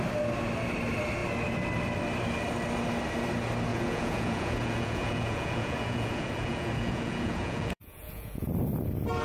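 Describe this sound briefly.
CPTM Series 8500 electric multiple unit (CAF-built) moving at a station platform: a steady rumble with a faint high whine.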